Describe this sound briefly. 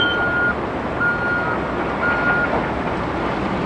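Heavy diesel engines of a wheel loader and semi dump trucks running.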